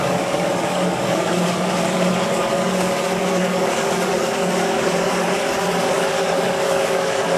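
Fox Max II self-propelled forage harvester working under load while chopping standing maize: its engine and chopping and blowing machinery run steadily, with a constant high whine over a lower hum.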